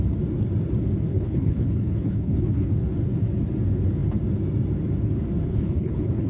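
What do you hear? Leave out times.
Cabin noise of a Boeing 777-300ER rolling along the taxiway after landing: a steady low rumble from the wheels on the pavement and the GE90-115B engines at idle.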